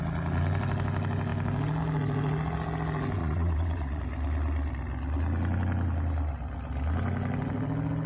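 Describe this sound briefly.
Lifted square-body pickup's engine revving under load as the truck crawls over rock ledges, its pitch rising and falling again and again as the driver works the throttle.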